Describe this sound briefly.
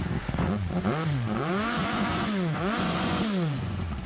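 Benelli TNT R 1131 cc inline-three superbike engine idling, heard through its carbon-fibre exhaust silencer.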